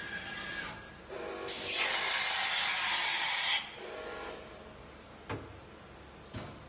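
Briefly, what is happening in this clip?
Deckel Maho DMU 60T CNC machining center traversing its axes.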